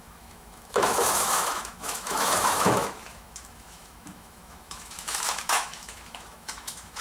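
Kitchen handling noises: three short bouts of rustling and crackling, like packaging or food being handled, the loudest about a second in and a shorter sharper one near the end.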